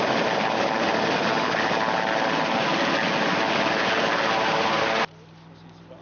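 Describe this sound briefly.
Large twin-turbine helicopter hovering low, its rotor and engines loud and steady.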